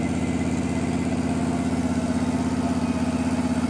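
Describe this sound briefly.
Can-Am Outlander 650 Max ATV's V-twin engine running at a steady low speed, with no revving, as the quad moves slowly over snow.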